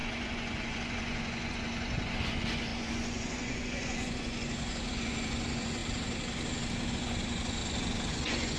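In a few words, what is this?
bus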